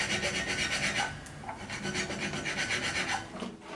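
Hand file rasped quickly back and forth on a stringed instrument's fretboard during repair, in two runs of rapid strokes with a short pause between them.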